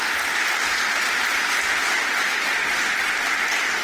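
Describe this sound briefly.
Audience applauding steadily after a speech.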